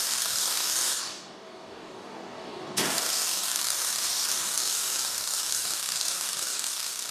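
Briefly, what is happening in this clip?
MIG (wire-feed) welder arc crackling and hissing as a steel brace plate is welded onto an axle casing.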